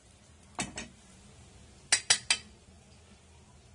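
A metal spoon knocking against the pan: two knocks just under a second in, then three quick, sharp clinks about two seconds in.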